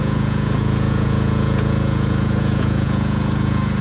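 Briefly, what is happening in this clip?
Small gasoline engine of a Central Machinery towable backhoe running steadily as the hydraulic arm works a tree stump.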